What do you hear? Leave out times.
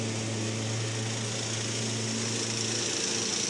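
A Cyclone Rake leaf vacuum's engine and impeller running at steady speed, towed by a Kubota ZG222 zero-turn mower with its own engine running: a continuous engine drone with a rushing hiss of air and leaves above it.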